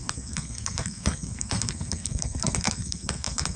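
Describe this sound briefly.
Small campfire of sticks and twigs crackling.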